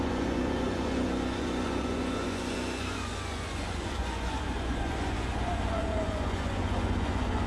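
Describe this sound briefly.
Norwood HD36 portable band sawmill's gas engine revving up and running steadily under load as the band blade saws through a post oak log.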